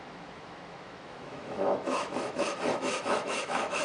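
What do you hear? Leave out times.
Dovetail backsaw cutting dovetail tails freehand in a curly maple board.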